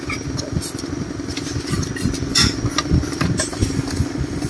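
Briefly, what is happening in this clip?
Steady low mechanical hum with scattered metal clinks and knocks from small engine parts being handled.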